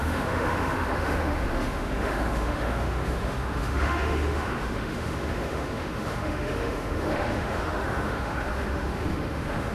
Prague, Czech Republic - Pedestrian Tunnel from Žižkov to Karlín
recorded as part of Radio Spaces workshop in Prague